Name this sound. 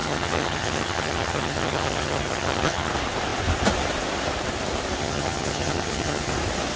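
rain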